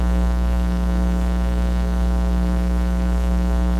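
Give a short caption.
Steady electrical mains hum with many overtones over a faint hiss, unchanging throughout. The audio feed picked up only hum and no lecture sound.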